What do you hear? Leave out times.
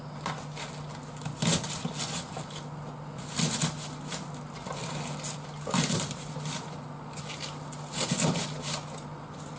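Kitchen knife cutting through a Japanese long onion (negi) on a cutting board.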